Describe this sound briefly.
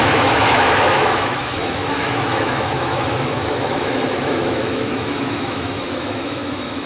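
Fighter jet engine noise on an aircraft carrier flight deck.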